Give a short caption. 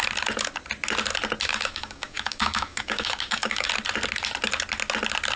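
Fast, continuous typing on an NK65 Milkshake Edition mechanical keyboard: NK_ Silk Yellow linear switches, factory-lubed, under PBT Cherry-profile keycaps, in a polycarbonate case with an aluminium plate. A dense stream of keystroke clicks with a few brief pauses.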